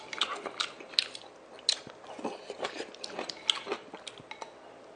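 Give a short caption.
Close-miked mouth sounds of a person eating spoonfuls of sundae gukbap (rice in pork and blood-sausage soup).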